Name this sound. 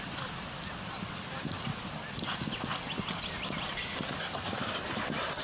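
horse hooves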